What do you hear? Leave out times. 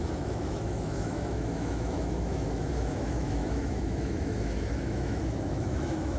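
Dirt late model race cars' open-exhaust V8 engines running at speed around a dirt oval, a loud steady drone that wavers slightly as the cars circle.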